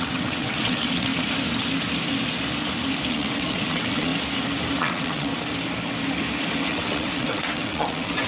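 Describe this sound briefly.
Sardine and tomato sauce simmering and bubbling in a pan, with bottle gourd slices added, over a steady low hum.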